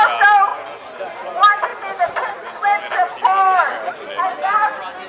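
Speech only: people in a crowd talking and chattering, with voices overlapping.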